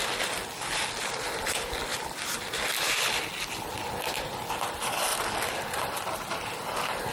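Crumpled paper tissue rustling as an ink-stained steel dip-pen nib is wiped, with a few light clicks of the metal nib being taken off the holder and set down.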